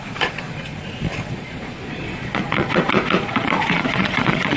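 Metal spoon stirring cornflour into a thick egg-and-flour batter, clicking quickly against the side of the bowl, several clicks a second, starting about halfway in; before that only one faint click.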